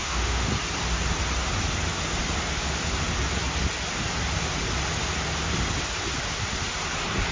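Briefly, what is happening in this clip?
Steady rush of water falling down the sheer walls of a 64-foot fountain wall into the pool at its base.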